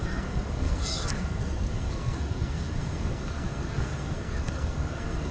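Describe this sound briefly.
Birds calling, with short chirping calls over a low outdoor rumble.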